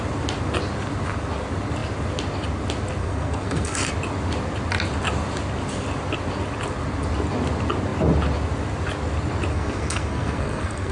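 A person chewing and biting roti prata, with small wet mouth clicks scattered throughout. There is a sharper click about four seconds in and a soft thump a little after the middle.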